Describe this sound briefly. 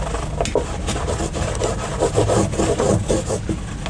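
A large wooden wall panel being handled and slid against a wall: continuous rubbing and scraping with scattered knocks.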